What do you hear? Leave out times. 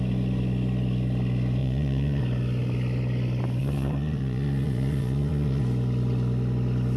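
Fishing boat's inboard engine running steadily at a constant low pitch, the boat under way through rough sea.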